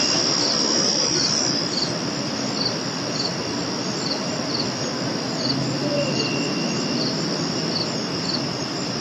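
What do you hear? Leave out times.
Insects chirping.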